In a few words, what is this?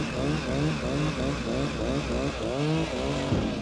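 chainsaw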